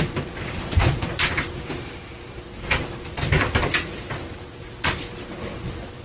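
A cat climbing a wooden cat tower: faint, scattered clicks and knocks at irregular times as its paws and claws grip the post and bat at a hanging string toy.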